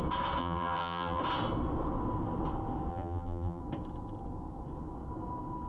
Florac, France - Antenna drones
This is a very big antenna, supported by cables. This is the invisible drone sounds of the wind, recorded with contact microphones.
Used : Audiatalia contact miscrophones used mono on a cable.
29 April 2016